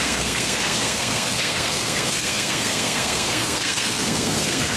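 Steady rain falling on a tiled roof and yard.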